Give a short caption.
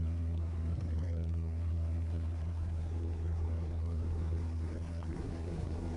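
The engine and propeller of a light single-engine Cessna at full power through the takeoff roll and climb-out, heard inside the cabin as a loud, steady drone.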